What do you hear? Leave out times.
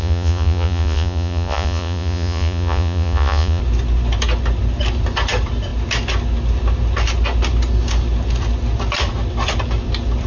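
Scattered clicks and taps of a metal-caged projector power supply and its wires being handled and pressed into a plastic chassis, over a steady low hum.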